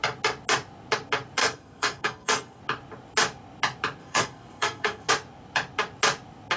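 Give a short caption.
Typing on a computer keyboard.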